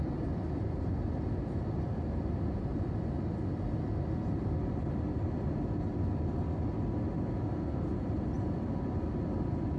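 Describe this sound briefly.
Steady cabin noise of an Airbus A320-family jet airliner climbing out after take-off: a low rumble of engines and rushing air, with a faint steady whine over it.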